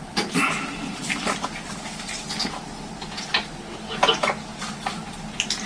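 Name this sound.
handling noise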